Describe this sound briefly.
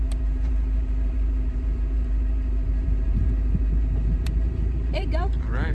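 Pickup truck engine idling steadily throughout, a constant low hum. Brief indistinct voices and handling noises now and then.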